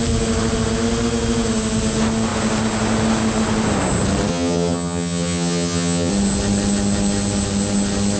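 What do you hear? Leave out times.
Quadcopter's four Multistar 2213 980 kV brushless motors spinning 9×4.7 Gemfan props in flight, a loud steady buzzing whine heard from the onboard camera.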